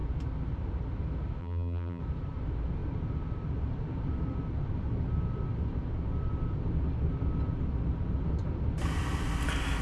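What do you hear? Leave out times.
Steady low diesel engine rumble heard inside a stationary heavy truck's cab.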